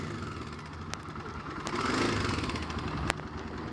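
A vehicle engine idling steadily, with a few sharp clicks and a louder rustling swell about two seconds in.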